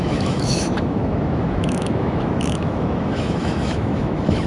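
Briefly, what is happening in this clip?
Steady wash of wind and water around a plastic fishing kayak at sea.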